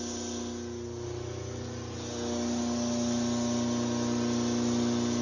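Gardner Denver 75 hp water-cooled rotary screw air compressor running on its three-phase electric motor: a steady hum of several tones with air hiss over it, growing louder about two seconds in.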